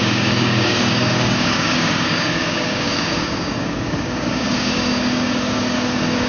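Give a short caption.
Claas Jaguar self-propelled forage harvester running under load, picking up and chopping grass, with a tractor's engine running alongside; a steady, loud mechanical drone with a constant engine hum.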